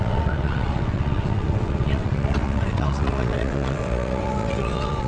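Road traffic going by: a steady low engine rumble, with a vehicle speeding up near the end. Voices in the background.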